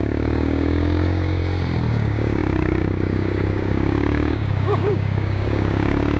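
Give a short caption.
Motorcycle engine running while riding.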